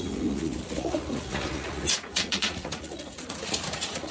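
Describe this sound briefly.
Many domestic pigeons cooing continuously in a loft of wire cages.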